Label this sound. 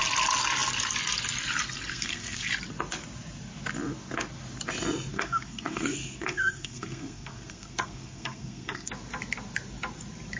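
pouring water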